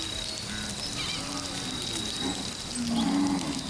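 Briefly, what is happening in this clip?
Pasture ambience: cattle lowing in short, low calls.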